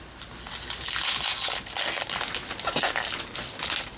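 Foil wrapper of a Pokémon TCG Roaring Skies booster pack crinkling and rustling in the hands as the pack is opened, in a run of irregular crackly bursts starting about a second in.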